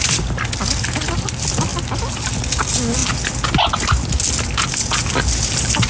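Backyard hens and ducks pecking and tearing at hyacinth leaves in a plastic tub, a steady patter of small clicks and snips, with hens clucking softly and one louder cluck about three and a half seconds in.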